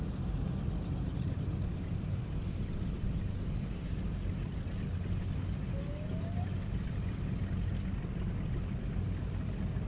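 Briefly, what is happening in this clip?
Performance powerboat engines idling, a steady low engine sound with no revving.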